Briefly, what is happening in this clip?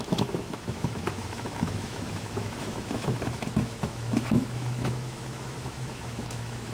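Domestic cat chirping while watching prey through a window: a scatter of short, sharp chirps.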